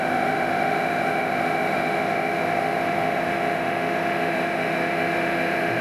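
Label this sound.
pressure washer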